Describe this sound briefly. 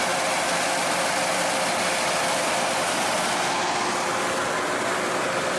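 Kubota DC-108X rice combine harvester running steadily while cutting and threshing rice: its Kubota 3800 diesel engine under working load together with the harvesting machinery, loud and unbroken.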